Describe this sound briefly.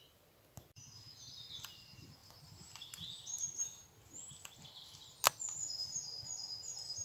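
Several small songbirds singing and calling.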